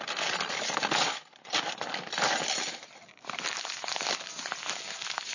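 Crackling, clinking noise full of small sharp clicks, in three stretches of about a second and a half each with short gaps between.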